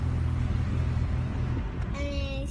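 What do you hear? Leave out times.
Inside the cabin of a moving carbureted Mazda RX-7 (SA22C).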